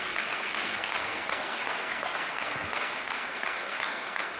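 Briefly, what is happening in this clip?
Audience applauding: many hands clapping in a steady, dense patter.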